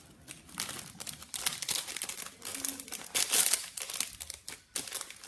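Packaging crinkling and tearing as a small collectible pack is handled and opened, in irregular rustling bursts.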